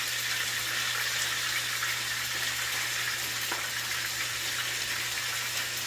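Steady sizzling hiss of food frying in a skillet on the stove, over a low steady hum.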